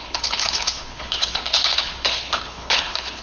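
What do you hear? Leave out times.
Computer keyboard being typed on: a faint, irregular run of key clicks.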